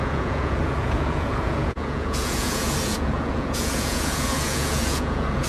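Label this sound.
spray gun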